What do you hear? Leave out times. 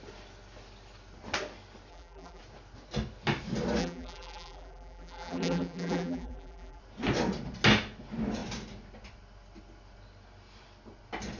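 Kitchen tap running into a sink as a bowl is washed, with knocks and clatter of the bowl and dishes.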